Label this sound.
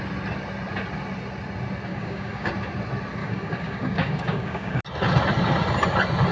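excavator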